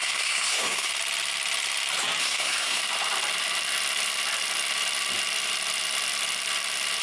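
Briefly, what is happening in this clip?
Masking tape being pulled off its roll and pressed onto crinkly plastic film wrapped around a head: a scatter of short crackles, rips and clicks over a loud, steady hiss.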